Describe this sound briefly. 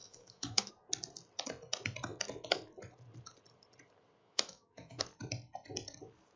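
Typing on a laptop keyboard.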